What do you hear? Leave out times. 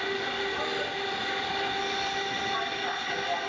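Onboard sound of a KCR East Rail MLR electric multiple unit motor car running at speed: a steady traction motor whine.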